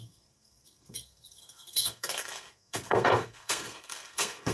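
Thin metal craft wire being handled and coils of it moved on a wooden table: scattered light clinks, rattles and scrapes, busiest in the second half, the loudest about three seconds in.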